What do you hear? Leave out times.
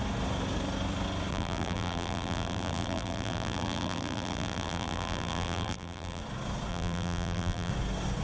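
Aircraft towing tractor's engine idling steadily, its exhaust running close by.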